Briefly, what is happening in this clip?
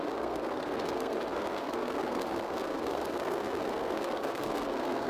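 Steady loud rush of wind and road noise on the microphone of a motorcycle riding at speed, with no clear engine note standing out.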